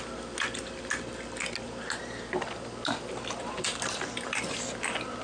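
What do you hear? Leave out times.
People eating at a table: irregular sharp clicks and crunches of chewing crispy sweet-and-sour fried pork, with chopsticks tapping the dishes.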